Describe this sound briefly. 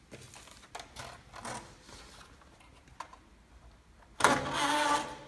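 Plastic toy Land Rover Defender handled on a glass table, with faint clicks and rustles.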